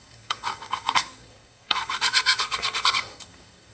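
Scratchy rubbing and scraping on plastic as the acrylic lens from a CRT projection tube and its mount are handled with gloved hands: a short burst of scratches, then a quicker run of rapid scratches lasting about a second and a half.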